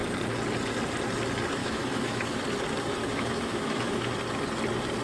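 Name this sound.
water tap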